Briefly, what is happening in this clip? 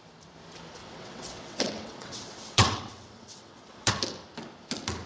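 A basketball hitting hard several times.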